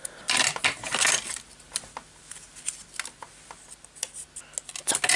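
Cardstock and craft tools handled on a cutting mat: a few short paper rustles about half a second in, light ticks and taps, and another brief rustle near the end.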